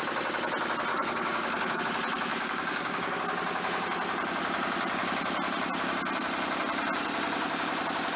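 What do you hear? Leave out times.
Small diesel engine of a concrete mixer running steadily, a rapid, even knocking beat from its firing, shortly after being started.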